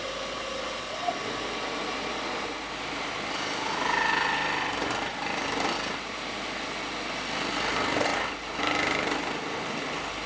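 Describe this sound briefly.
Wood lathe running while a turning chisel cuts into a spinning wooden blank.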